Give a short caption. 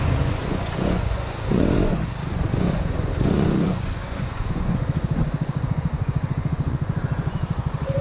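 Motorcycle engine running under changing throttle as it rides a rough dirt trail.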